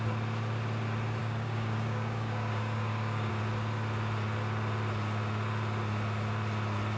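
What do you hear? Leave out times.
International 686 tractor engine running steadily at a constant working speed, a loud even drone with no change in pitch.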